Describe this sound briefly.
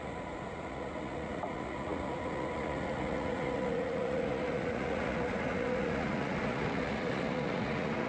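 WAP-7 electric locomotive hauling a passenger train, passing at close range.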